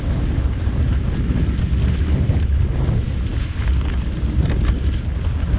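Wind buffeting the camera microphone as a Canyon Spectral mountain bike rolls down a leaf-strewn dirt trail: a steady low rumble of wind and tyre noise, with a few faint clicks and rattles from the bike.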